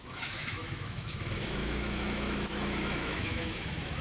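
Motorcycle engine running, a steady low hum that sets in and grows louder about one and a half seconds in, with a short click near the middle.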